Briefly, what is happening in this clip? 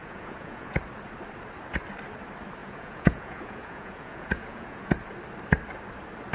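A blade chopping wood: sharp single blows.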